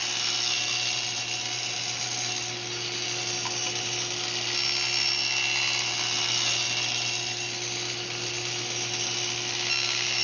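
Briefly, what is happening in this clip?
Table saw running steadily with its blade tilted to 45 degrees, taking light chamfer cuts along the edges of small boards.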